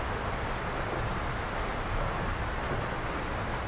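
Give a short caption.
Steady, even rain falling on forest and a wooden roof, heard from under the eaves of a shelter.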